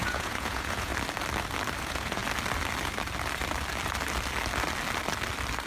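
Rain falling steadily: an even hiss with many separate drops ticking through it.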